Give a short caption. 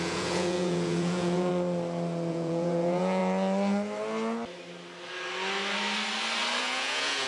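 Peugeot 106 race car's 1600 four-cylinder engine revving hard on a hill-climb course. Its pitch climbs through the gears and drops sharply at the shifts and braking points, heard in several short passes cut together.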